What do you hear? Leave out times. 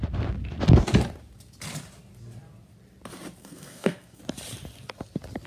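Handling noise on a hand-held camera's microphone.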